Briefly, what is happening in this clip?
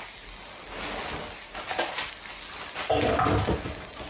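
Kitchen handling noises: scattered knocks and clatters.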